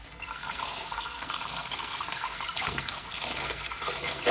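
Tap water running steadily into a stainless steel sink basin full of water as lettuce leaves are rinsed and swished by hand, with a few louder splashes, the loudest near the end.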